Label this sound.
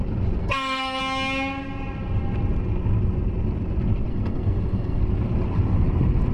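horn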